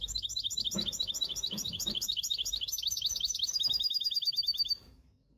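European goldfinch singing close up in its cage: a fast run of repeated high looping notes, about five a second, that quickens into a rapid trill about three and a half seconds in and stops a second later.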